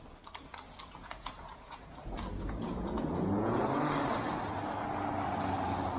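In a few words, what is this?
horse hooves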